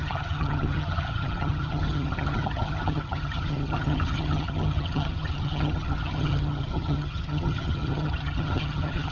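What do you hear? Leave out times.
Water rushing and splashing along the hulls of a Hobie Tandem Island sailing kayak moving under sail, over a steady low rumble.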